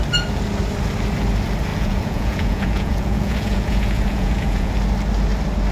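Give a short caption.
Heavy diesel engines running steadily from the mobile crane and the tractor-trailer moving off beneath the lifted container.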